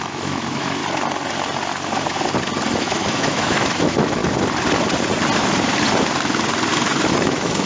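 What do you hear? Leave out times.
Sikorsky CH-53E Super Stallion heavy-lift helicopter hovering low overhead, its three turbine engines and big main rotor making a loud, steady, dense noise.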